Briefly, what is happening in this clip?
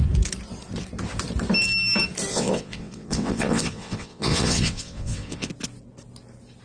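Irregular knocks, clunks and rattles from a wooden folding attic ladder and other things being handled.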